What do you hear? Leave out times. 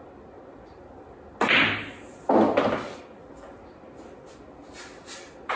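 Pool shot on a pool table.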